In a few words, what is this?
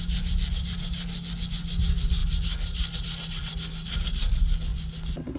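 saw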